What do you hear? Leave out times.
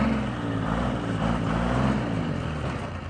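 Timberjack 225 cable skidder's diesel engine revving up and down repeatedly as the machine is manoeuvred.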